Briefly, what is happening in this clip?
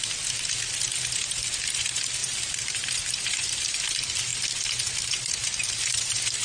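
Falling snow pattering: a dense, steady crackle of tiny ticks, with a faint low hum beneath.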